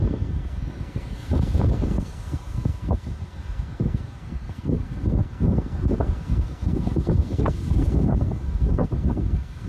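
Wind buffeting a hand-held phone's microphone: an irregular low rumble in uneven gusts.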